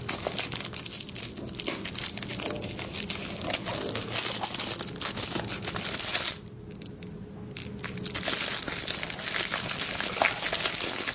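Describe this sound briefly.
Clear plastic shrink wrap being cut and torn off a small cardboard box, crinkling and crackling.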